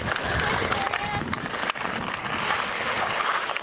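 Ice hockey skates scraping across outdoor ice and sticks clacking against each other and the puck in a close battle for the puck. A few voices call out briefly early on.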